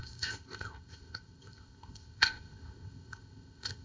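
A person chewing a bite of caramel-filled apple close to the microphone: soft, wet mouth clicks and smacks, the sharpest about two and a half seconds in.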